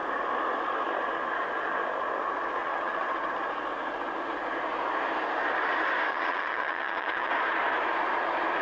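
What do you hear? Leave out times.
Light turbine helicopter running on the ground with its rotor turning.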